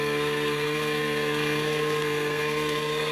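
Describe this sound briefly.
Echo 260 (Kioritz) 26 cc, 34 mm-bore two-stroke brush cutter engine running off load.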